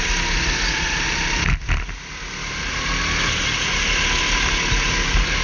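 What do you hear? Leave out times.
Go-kart engine heard from on board. It idles steadily on the starting grid.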